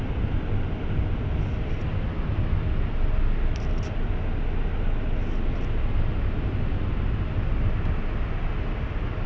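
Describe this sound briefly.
Steady low rumble of jet engines and rushing airflow heard inside the cabin of an Airbus A380 on approach, with a few faint, brief high-pitched ticks.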